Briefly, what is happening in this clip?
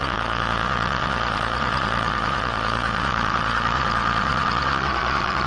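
Freshly overhauled Tata Cummins 6BTA turbocharged six-cylinder diesel engine running steadily on a test run, with a steady high whine over the engine note.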